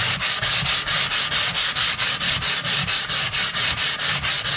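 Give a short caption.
Hand sanding of a rusty metal ice cream maker canister with sandpaper and a sanding sponge, rubbed back and forth in fast, even strokes. The scraping breaks off for a few brief pauses.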